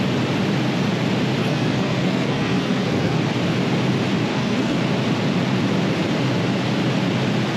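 Steady, loud rush of fast-flowing river water churning white over rocks.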